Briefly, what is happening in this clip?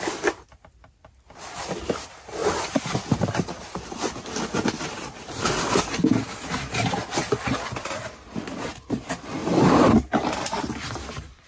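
Cardboard box being handled and opened and a 6-inch stainless steel chimney pipe section taken out of it: irregular rustling, scraping and knocks of cardboard and thin metal.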